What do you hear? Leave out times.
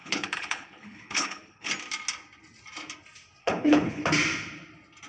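HMT 2511 tractor's two-cylinder diesel engine running.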